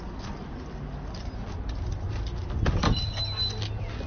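Small metal jingling and clicking while walking, over a steady low rumble. About three seconds in comes a louder clatter as the shop's door is pulled open, with a short high squeal.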